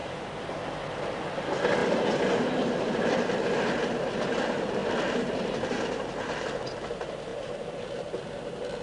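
A rail vehicle rolling past, its wheels clattering over the rails. It gets louder about one and a half seconds in and fades slowly after the middle.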